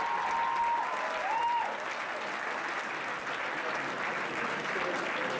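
Audience applauding, with a few high rising-and-falling calls over the clapping in the first two seconds.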